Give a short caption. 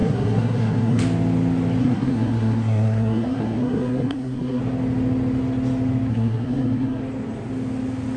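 Dogs play-fighting.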